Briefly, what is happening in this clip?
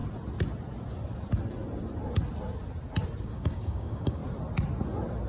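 A soccer ball being juggled.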